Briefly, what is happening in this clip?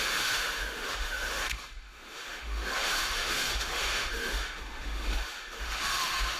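Dirt bike engine revving up and down over and over as it climbs a steep rocky trail, with knocks and clatter mixed in and wind rumbling on the microphone.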